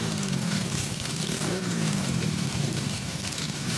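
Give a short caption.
Many minibike small engines running together in a crowd.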